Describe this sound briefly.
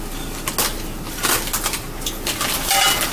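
Ceramic dinner plates clinking together as one is set down on the other.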